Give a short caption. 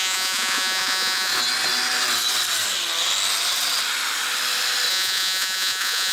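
Angle grinder with a hoof-trimming disc cutting and shaving a cow's hoof horn: a steady, loud, high-pitched grinding rasp, briefly broken off a couple of times as the disc is lifted and set back.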